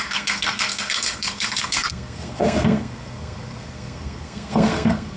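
Chopsticks whisking in a stainless steel bowl, a fast clatter of about eight clicks a second that stops about two seconds in. Then a kitchen knife cutting a tomato on a wooden cutting board, two short runs of dull chopping knocks.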